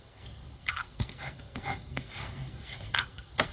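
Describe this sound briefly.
Scattered light clicks and taps of paper and stationery being handled on a desk.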